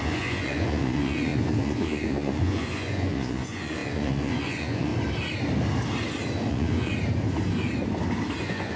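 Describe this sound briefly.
Florida East Coast Railway intermodal freight cars running past close by at speed, a steady loud rumble with the clatter of wheels over rail joints.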